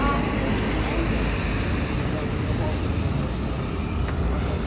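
Steady rumble of street traffic noise, with indistinct voices talking just after the start and again near the end.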